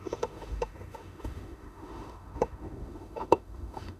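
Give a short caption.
A child's hands splashing and rinsing a small item in a plastic basin of water, with scattered small splashes, drips and knocks against the tub.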